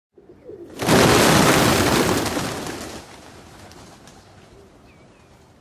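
Pigeons taking off: a sudden rush of wing flapping about half a second in that fades away over the next few seconds, with faint bird chirps near the end.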